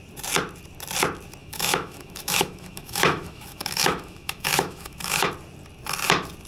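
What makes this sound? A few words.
knife chopping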